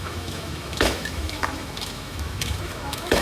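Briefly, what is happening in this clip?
A long-handled digging hoe swung into hard, stony ground.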